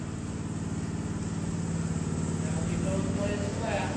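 Gas-engine walk-behind power trowel running steadily at low speed, its blades set flat for an easy finishing pass on fresh concrete.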